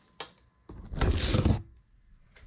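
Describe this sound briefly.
Rustling and light clicks picked up by a small FPV drone's onboard camera while it is wedged under fabric.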